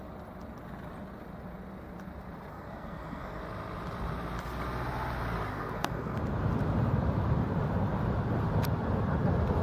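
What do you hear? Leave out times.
Road traffic noise.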